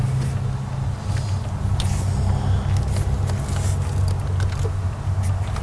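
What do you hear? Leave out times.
A steady low hum runs throughout.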